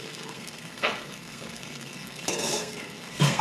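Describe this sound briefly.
Pork and vegetables sizzling in a metal wok, with a spatula stirring and scraping against the pan in several short bursts.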